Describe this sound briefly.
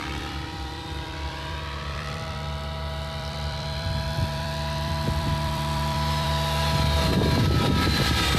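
Electric RC helicopter (Align T-Rex 700E) in flight: a steady whine of main rotor and motor, its pitch sweeping down and back up as it flies past.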